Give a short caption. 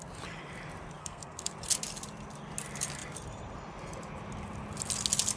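Small sharp clicks and rattles from a fishing rod and line being handled.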